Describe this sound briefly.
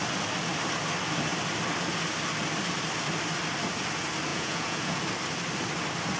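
Heavy rain heard from inside a moving car's cabin: a steady wash of rain on the roof and windshield over the running engine and tyres on the wet road, with a few brief louder knocks.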